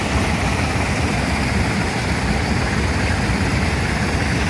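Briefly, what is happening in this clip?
Motor-driven water pump running steadily, its outlet pipe pouring a stream of water into a pond with continuous splashing.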